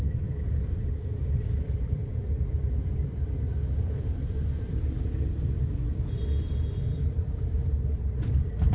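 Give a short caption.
Steady low rumble of a car's engine and tyres heard from inside the cabin while driving slowly in traffic.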